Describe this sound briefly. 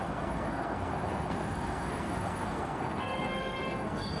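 Steady road traffic at a busy intersection: cars and streetcars passing, a continuous mix of engine and tyre noise.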